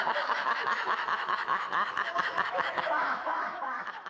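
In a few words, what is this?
laughter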